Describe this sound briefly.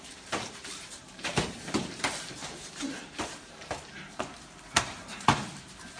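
Padded training swords striking padded shields and each other in sparring.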